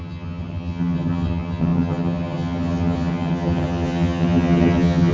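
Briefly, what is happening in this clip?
Safetran mechanical railway warning bell ringing with repeated strokes as a train approaches.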